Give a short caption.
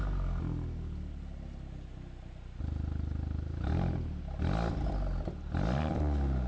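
Mk8 VW Golf GTI's turbocharged 2.0-litre four-cylinder, with a catted downpipe and Stage 2 tune, heard from behind its exhaust tips.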